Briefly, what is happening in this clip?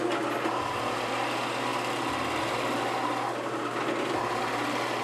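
Bench drill press running, its bit boring a hole through a wooden cutting board.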